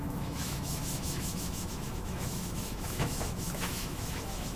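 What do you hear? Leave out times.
Whiteboard being wiped and drawn on: short scratchy rubbing strokes of an eraser and a dry-erase marker on the board.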